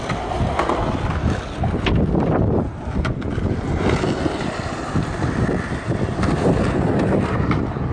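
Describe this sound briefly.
Skateboards rolling over the concrete of a skate bowl.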